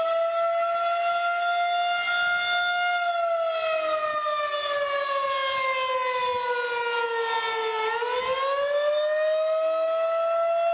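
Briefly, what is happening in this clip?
Outdoor warning siren with a rotating single horn sounding a wail for a tornado drill.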